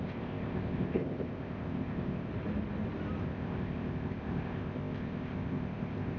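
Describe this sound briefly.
Cabin running noise of a JNR 113 series electric multiple unit under way: a steady rumble of wheels on rail with a low hum.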